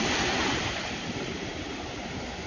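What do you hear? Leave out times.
Ocean surf breaking and washing up a sandy beach.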